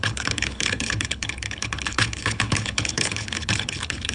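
Metal fork beating eggs in a bowl: rapid, irregular clicks and taps of the fork against the bowl, several a second.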